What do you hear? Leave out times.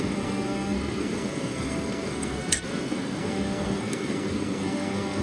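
Oxtail stew boiling hard in a wide pan, a steady noise over a low hum, while foam is skimmed off.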